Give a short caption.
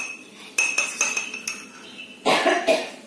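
Metal spoon clinking and scraping against a plastic mixing bowl and a drinking glass while stirring: a few single clinks.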